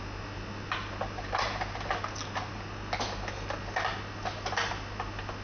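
Scattered small hard-plastic clicks and taps as an action figure is pushed into the cockpit of an Action Force Hyena toy tank and the plastic canopy is lowered over it; the figure does not fit. They begin a little over half a second in and come irregularly, over a steady low hum.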